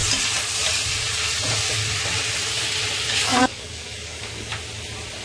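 Chopped onions and capsicum sizzling in hot oil in a steel pan as they are lightly shallow-fried, with a few faint stirring clicks. The sizzle drops off sharply about three and a half seconds in.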